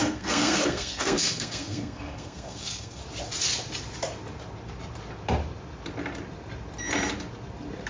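Cordless drill driving self-tapping screws into a metal trim strip in a few short bursts, mixed with clacks and rattles of the metal trim being handled and a single knock past the middle.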